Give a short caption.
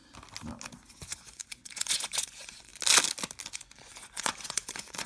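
A foil trading-card pack wrapper being torn open and crinkled in the hands: a run of rips and crackles.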